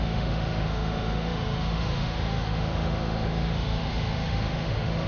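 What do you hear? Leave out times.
INGCO electric rotary hammer drill hammering steadily into hard, stony ground. A small Firman four-stroke portable generator runs alongside it under the drill's load without straining.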